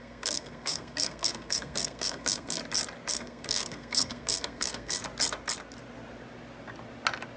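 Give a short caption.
Hand socket ratchet on an extension clicking as the headlight mounting bolts are run in.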